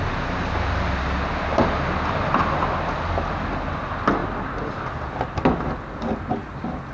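Sharp plastic clicks and knocks as a screwdriver works the self-tapping screws and clips of a car's plastic engine undertray: three louder clicks a couple of seconds apart, then lighter ticks near the end, over a steady workshop hum that fades partway through.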